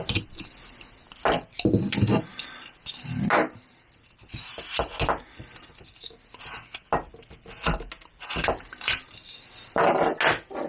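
Hand carving gouge slicing short texture cuts into a basswood gnome beard: an irregular series of brief scraping cuts with pauses between them, the loudest a little past nine and a half seconds in.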